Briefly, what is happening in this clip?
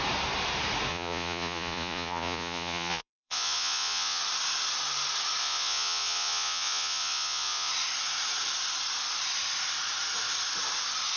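Electric angle grinder with an abrasive sanding disc grinding the face of a sandstone block, smoothing it into a sharpening stone: a steady abrasive hiss over the motor's whine, which wavers slightly in pitch as the pressure changes.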